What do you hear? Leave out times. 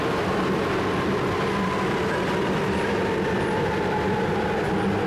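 Communist-era subway train running through a tunnel, heard from inside the car: a loud, steady rumble of wheels and car body, with a faint whine that falls slowly in pitch.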